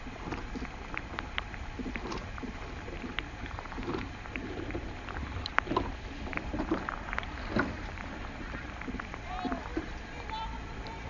Kanaleneiland Utrecht, The Netherlands - hydro + boat
hydrophones & stereo microphone
17 June 2014